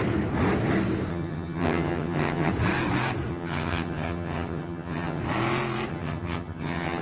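Monster truck's supercharged V8 revving up and down again and again as the truck drives and turns on the dirt arena floor.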